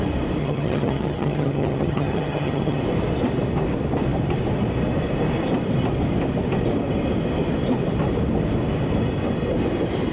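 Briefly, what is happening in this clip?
Freight train of oil tank wagons rolling past at close range, its wheels clattering steadily over the rail joints.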